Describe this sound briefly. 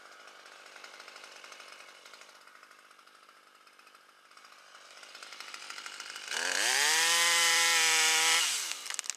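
Top-handle chainsaw revving hard in three bursts.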